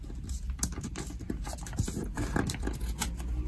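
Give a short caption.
Origami colour paper crinkling and rustling under the fingers as folds are pressed and creased, a run of small, irregular crackles and taps.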